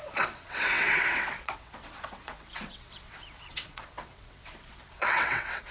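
A man's harsh, noisy gasps, the strained breathing of someone in the throes of sickness. There are two heaves, one about a second in and a louder one about five seconds in that starts sharply, with faint clicks between them.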